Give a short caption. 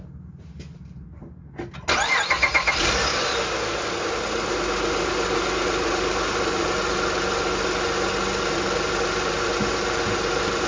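Honda Odyssey V6 engine being started with a dry, unfilled oil filter.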